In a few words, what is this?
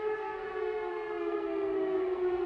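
siren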